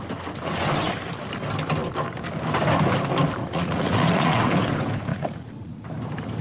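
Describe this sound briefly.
Dump truck engine running while its hydraulic hoist raises the loaded bed.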